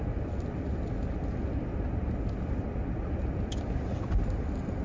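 Steady low rumble inside a car's cabin, with a faint click a little past halfway and a short soft thump just after it.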